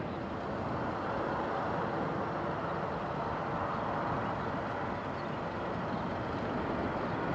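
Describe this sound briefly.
Small birds chirping in rapid runs of short falling notes over a faint hum.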